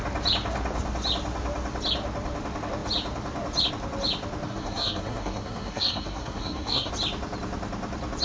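Whirlpool front-loading washing machine draining, its drain pump giving a steady low hum. Short high chirps come roughly once a second over the hum.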